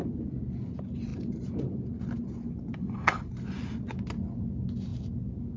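Small clicks and taps of nail-stamping tools being handled, with a sharp click a little under three and a half seconds in and a short scraping sound right after it: a plastic scraper card drawn across a steel stamping plate to clear off excess stamping polish. A faint low hum runs underneath.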